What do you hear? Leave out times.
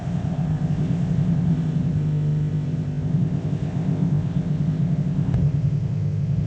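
Jet ski engine running low and steady.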